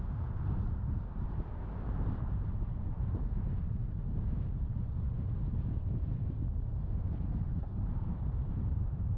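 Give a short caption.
A car driving along at speed: a steady low rumble of road and engine noise mixed with wind buffeting the microphone.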